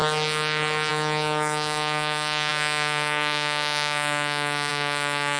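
400 hp Pitts S-2S aerobatic biplane on a low pass, its piston engine and propeller making a steady, buzzing drone at high power. The pitch sags slightly partway through and rises again near the end.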